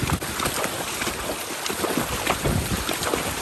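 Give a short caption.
Wind rushing over the microphone, broken by many short thuds at an uneven pace.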